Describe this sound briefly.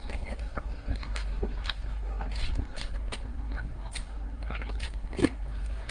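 Close-miked biting and chewing of hard-boiled eggs, with wet mouth clicks and smacks at irregular intervals, over a steady low electrical hum.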